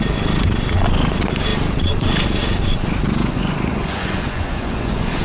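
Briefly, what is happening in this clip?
Domestic cat purring steadily in a low rumble while being stroked.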